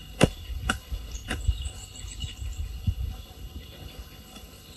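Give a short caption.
A wooden stick rammed repeatedly into loose soil around a freshly set wooden post, tamping it firm.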